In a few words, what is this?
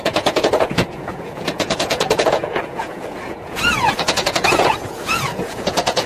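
power drill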